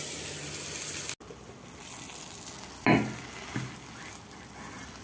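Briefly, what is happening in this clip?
An egg-and-tomato omelette frying quietly in a pan with a faint sizzle. A few sharp clinks and knocks of dishes and a glass pan lid.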